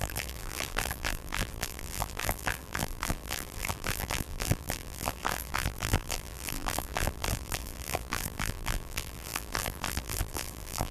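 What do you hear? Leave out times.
A tarot deck being shuffled by hand.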